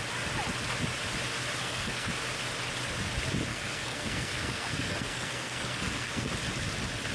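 Water pouring and splashing steadily out of the open door of a flooded 4x4 into the muddy pool below, a continuous splashing hiss.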